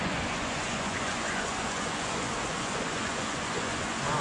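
Steady, even hiss of rain and muddy runoff water flowing through grass.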